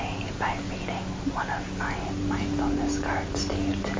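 Soft whispered speech, with a couple of light clicks near the end.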